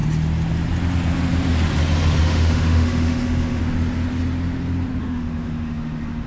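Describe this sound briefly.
A car driving past on the street.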